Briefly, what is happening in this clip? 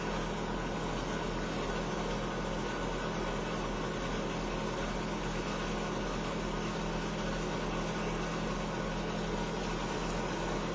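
Steady low machine hum with an even hiss, unchanging in level throughout, such as a running fan or appliance motor.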